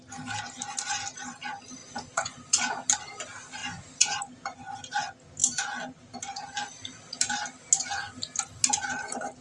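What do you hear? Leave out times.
A spatula scraping and clicking against the inside of a karahi as it stirs whole spices in hot oil.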